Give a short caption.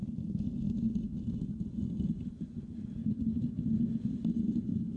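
Fingertips scratching and rubbing the metal mesh grille of a Blue Yeti microphone close up. The result is a dense, bass-heavy scratching full of small crackles.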